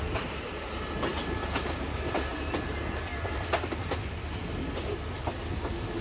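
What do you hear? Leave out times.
A train rolling on the rails: a steady low rumble with the clack of wheels over rail joints.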